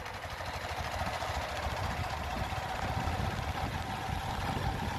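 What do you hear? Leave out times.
A vehicle's engine running steadily as it drives along, a low rumble with a constant mid-pitched hum on top.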